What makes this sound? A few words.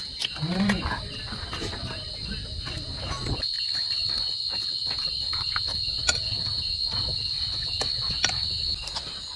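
insects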